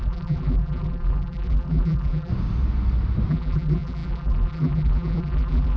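Moscow Central Circle ES2G Lastochka electric train running at speed, heard from inside the passenger car as a steady low rumble.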